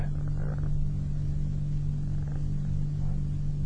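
Steady low electrical hum with faint room noise, the speaker silent.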